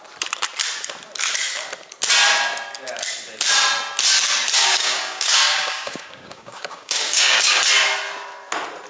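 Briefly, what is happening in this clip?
APS Shark gel blaster pistol firing in quick runs of shots, with the clatter of its mechanism and gels hitting metal targets.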